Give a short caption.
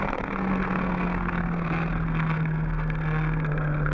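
Honda VFR800FI's V4 engine running under load.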